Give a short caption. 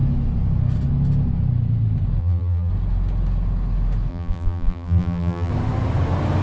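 Rollback tow truck's engine and road noise heard from inside the cab while driving.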